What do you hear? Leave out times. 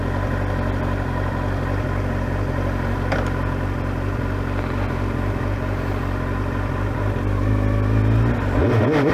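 Motorcycle engine idling steadily.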